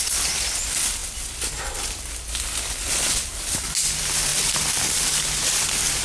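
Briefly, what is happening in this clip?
Leaves, twigs and vines rustling and snapping in thick undergrowth as someone pushes through the brush and tugs ivy vines from the trees.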